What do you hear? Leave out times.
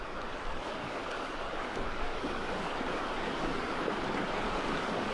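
Fast, shallow river current rushing over rocks: a loud, steady rush of water.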